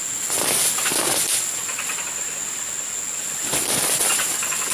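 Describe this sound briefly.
Two red junglefowl cocks fighting.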